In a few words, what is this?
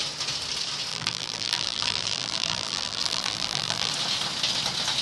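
rain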